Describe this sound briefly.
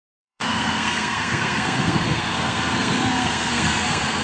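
LiuGong 939E long-reach excavator's diesel engine running steadily under working load as the arm digs into sand, starting after a short silence.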